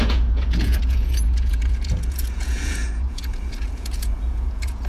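Keys jangling and clinking: a quick, irregular series of light metallic clicks over a steady low rumble.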